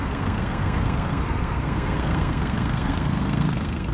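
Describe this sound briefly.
Steady rumble of street traffic.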